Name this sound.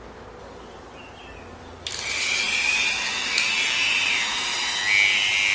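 rotary tool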